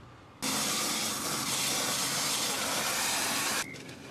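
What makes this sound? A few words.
water spray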